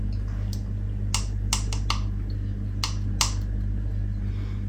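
About half a dozen light clicks and taps, a few tenths of a second to a second apart, as ground ginger is shaken and tapped out of a small metal tin into a plastic mixing bowl. A faint steady low hum runs underneath.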